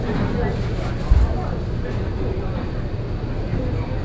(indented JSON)
{
  "title": "Chenggong Market, 基隆市仁愛區 - Walking in the market",
  "date": "2016-08-04 08:21:00",
  "description": "Traffic Sound, Walking through the market",
  "latitude": "25.13",
  "longitude": "121.74",
  "altitude": "14",
  "timezone": "Asia/Taipei"
}